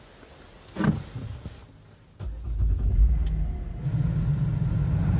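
GMC Acadia's 3.6-litre V6 engine starting by GM's factory remote start, with no key in the ignition: quiet at first, then the engine catches suddenly about two seconds in and settles into a steady idle, heard from inside the cabin.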